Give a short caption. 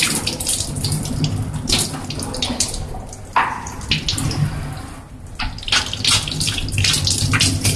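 Water running from a gooseneck tap into a stainless steel scrub sink and splashing off hands and forearms as the soap is rinsed off.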